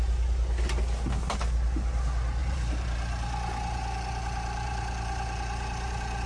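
Honda Acty kei truck's three-cylinder engine idling steadily, with two sharp clicks about a second and a half and a second in. From about three seconds in, a steady whine runs alongside the idle.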